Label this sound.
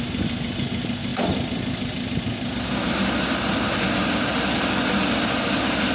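pickup engine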